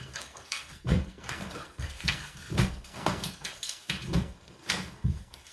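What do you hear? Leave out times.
Stucco being broken and pried off a wall with hand tools.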